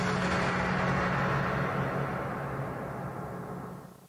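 The closing hit of a news-style intro theme ringing out as a sustained low drone and noisy wash, fading steadily and cutting off at the end.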